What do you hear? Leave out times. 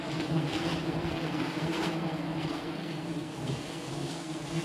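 A honeybee colony buzzing steadily around an exposed comb, with a few short knocks from branches being handled.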